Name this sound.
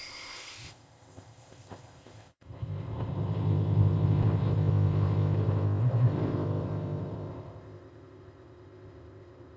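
vehicle engine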